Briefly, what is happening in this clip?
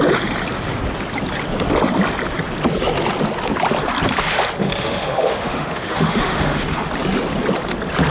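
Double-bladed paddle strokes on a sit-on-top fishing kayak.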